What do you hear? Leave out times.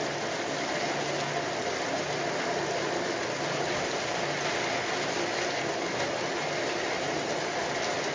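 Steady rain falling: an even hiss thick with fine drop ticks, holding at the same strength throughout.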